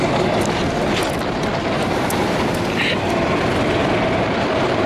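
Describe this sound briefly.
Golf cart driving fast over a dirt and grass track, with heavy wind noise on the microphone over the cart's running and tyre noise and a faint steady tone underneath.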